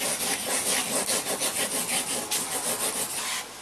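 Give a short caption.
Acrylic paint marker tip scratching over paper in quick repeated strokes, a dense scribbling.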